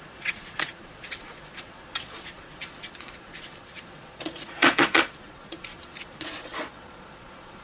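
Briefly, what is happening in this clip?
Light clicks and taps of paper baking cups filled with financier batter being handled and set down on a metal baking tray.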